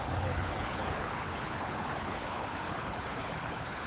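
Steady outdoor city noise, a roar of traffic and surroundings with no clear single event.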